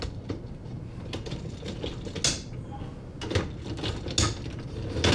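Dishwasher upper wire dish rack rattling and clicking as it is fitted onto its rails, with two sharp clicks about two and four seconds in. Near the end comes a short sliding noise as the rack rolls into the tub.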